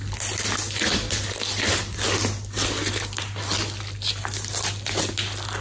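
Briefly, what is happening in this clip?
Glossy slime stretched, folded and squeezed by hand, giving irregular sticky crackles, clicks and pops as it pulls apart and presses together. A steady low hum runs underneath.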